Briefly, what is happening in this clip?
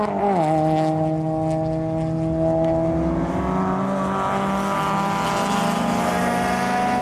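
Small race-car engines under hard acceleration, their pitch climbing steadily through each gear and dropping sharply at the gear changes, several times over.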